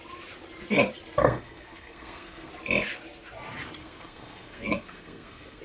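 Heavily pregnant sow grunting: short grunts, two close together about half a second in, then single ones about every two seconds.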